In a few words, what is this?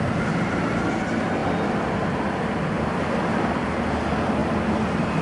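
traffic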